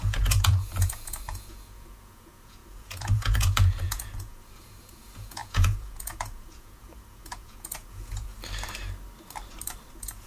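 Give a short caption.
Computer keyboard keystrokes clicking in short irregular bursts with pauses between, each burst with dull low thumps.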